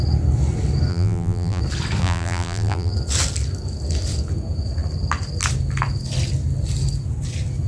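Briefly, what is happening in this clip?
An insect trilling high and steadily in short repeated phrases, over footsteps on dry dirt and a few sharp knocks and clicks from a plastic dustpan and basin being handled.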